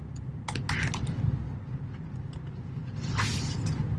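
Computer keyboard typing: scattered keystrokes with a quick cluster about a second in, then a brief soft rush of noise near the end.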